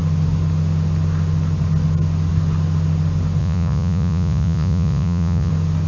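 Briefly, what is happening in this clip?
Steady low droning hum with a few faint, brief rustles.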